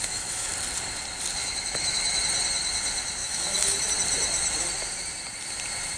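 Steady, high-pitched chorus of insects, with soft rustling from a hand stroking the cat's fur over the grass and a low rumble underneath.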